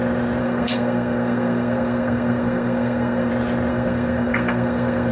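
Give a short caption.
Large, powerful microwave oven running with a steady electrical hum while it blasts a fluorescent black-light tube.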